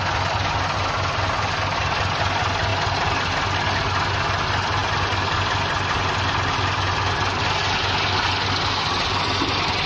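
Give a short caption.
Farm tractor's diesel engine running steadily at low speed, with an even, unchanging level and no revving.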